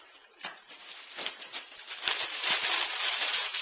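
Gift wrapping paper being torn and crinkled as a present is unwrapped, a rapid crackle that grows loud about two seconds in and stops just before the end.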